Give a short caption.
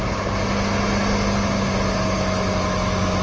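Crawler bulldozer's diesel engine running under load as it pushes a mound of soil with its blade, with a high whine over the steady engine note.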